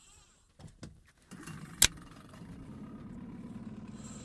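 Small boat's outboard motor comes on about one and a half seconds in and runs steadily, with one sharp knock just after it starts.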